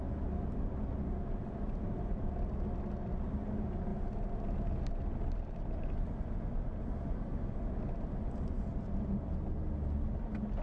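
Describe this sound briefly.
Jeep Wrangler engine running steadily as it drives, with scattered clicks, knocks and rattles over the rough road.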